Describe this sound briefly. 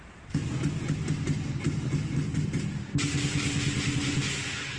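Southern lion dance percussion.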